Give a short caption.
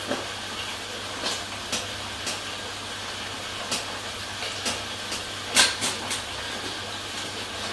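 Bosch Logixx 6 front-loading washing machine tumbling a wet blanket during a rinse: a steady drum-motor hum under the swish of wet laundry and water.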